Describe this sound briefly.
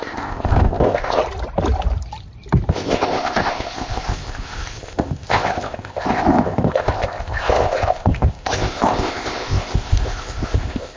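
Water sloshing and splashing as a bucket is dipped into a horse water trough and bailed out, in repeated, uneven bouts.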